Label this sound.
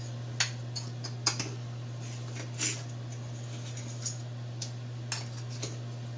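metal burner cup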